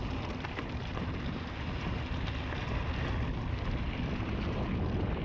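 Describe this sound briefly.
Wind buffeting the microphone while mountain bike tyres rumble over a dirt trail, a loud continuous noise, with occasional short clicks from the bike.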